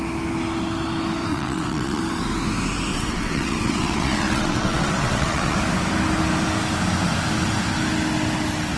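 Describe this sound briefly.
Heavy diesel engines of road-work machinery running.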